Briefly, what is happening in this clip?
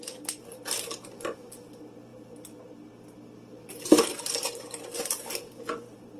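Kitchen handling noises as a box of Bisquick baking mix is picked up and tipped into a glass mixing bowl.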